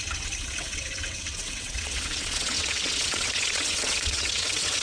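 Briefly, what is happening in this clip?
Pieces of river eel frying in hot oil.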